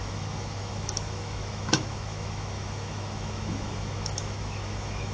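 Room tone: a steady low hum with one sharp click about two seconds in and a few faint, high, paired ticks.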